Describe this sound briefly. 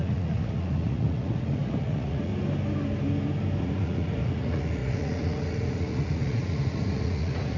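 Hitachi Zaxis 210F excavator's diesel engine running steadily and close by as the machine works its arm.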